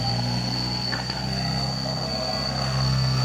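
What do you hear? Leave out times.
Komatsu PC75UU mini excavator's diesel engine running steadily under hydraulic work.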